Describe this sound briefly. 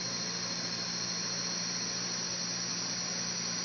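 Hard drive spindle motor spinning the clock's slotted platter at speed: a steady high-pitched whine over a low hum.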